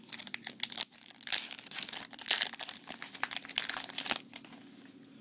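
A yellow 2012 Topps Heritage baseball-card pack wrapper crinkling and tearing as it is opened by hand: a dense run of sharp crackles and snaps that dies down over the last second or so.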